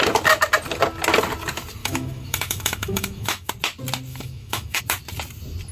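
Hard plastic action figures clicking and knocking against each other and a clear plastic packaging tray as they are handled, in quick irregular taps.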